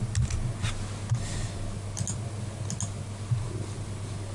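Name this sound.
keyboard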